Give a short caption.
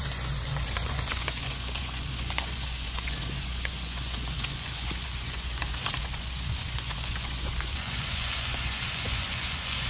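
Fish fillets in coconut oil sizzling and frying in a cast-iron skillet over a wood campfire, with small crackling pops.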